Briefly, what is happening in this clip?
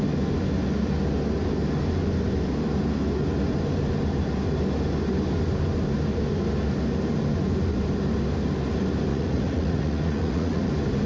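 Steady jet engine noise inside the cockpit of an EA-18G Growler, its two turbofans running at an unchanging setting. The noise is loud and even, with no spool-up or launch in it.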